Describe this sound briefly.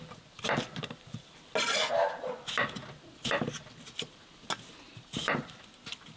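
A knife chopping peeled potatoes on a thick wooden cutting board.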